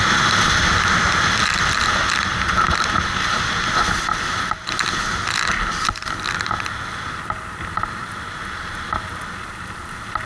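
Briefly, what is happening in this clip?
Bicycle tyres rolling fast over a wet gravel and dirt trail, with sharp knocks and rattles as the bike hits bumps.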